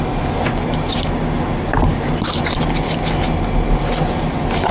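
2017 Panini Certified football trading cards handled and slid against one another in the hands, with faint scrapes and a few short clicks, the sharpest about two seconds in and again near the end.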